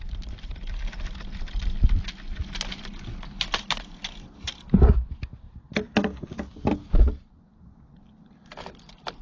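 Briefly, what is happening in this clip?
Hands handling a plastic drone and its loose gimbal camera.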